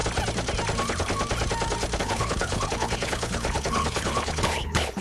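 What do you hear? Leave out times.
Rapid automatic gunfire, a fast unbroken stream of shots.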